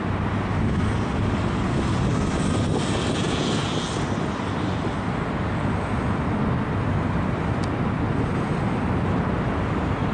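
Road traffic: a steady noise of vehicles passing, with one louder pass and a burst of hiss from about two and a half to four seconds in.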